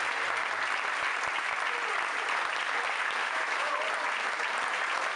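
Audience applauding steadily, with a few voices faintly heard among the clapping.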